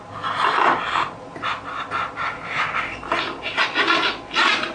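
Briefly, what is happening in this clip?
Wooden skewer axle and cardboard box handled together, giving a series of short, irregular rubbing and scraping sounds.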